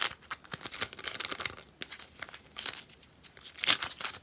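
Small handmade paper packets crinkling and tearing as fingers handle and open them: a run of quick crackles with two louder rips near the end.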